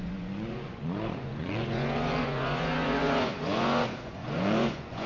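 Formula Offroad buggy's engine revving hard on a steep gravel climb. It is held high for a couple of seconds, then worked in quick surges of throttle, about two a second, near the end.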